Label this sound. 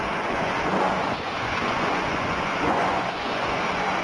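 forging machine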